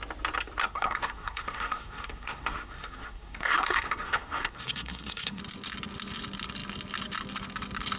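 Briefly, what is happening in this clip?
Small scrapes, rattles and clicks of a diecast model car and its cardboard box insert being handled while the thin metal twist-tie wires holding the car are untwisted.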